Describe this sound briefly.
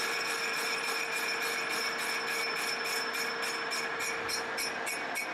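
Metal lathe taking a light cut across the outside diameter of a rough cast iron wheel at slow speed.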